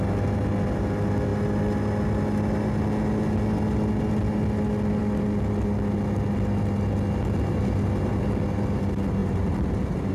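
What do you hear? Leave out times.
Motorcycle engine running at cruising speed under a steady rush of wind, heard from the rider's seat.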